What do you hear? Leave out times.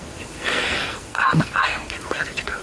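A man whispering quietly throughout, keeping his voice down so as not to wake a sleeping household.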